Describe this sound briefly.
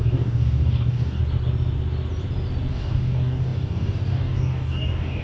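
Snaefell Mountain Railway electric tramcar running along the track.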